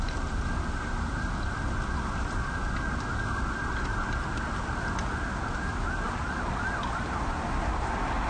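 Steady street traffic noise with a faint emergency vehicle siren whose pitch wavers up and down about two-thirds of the way through.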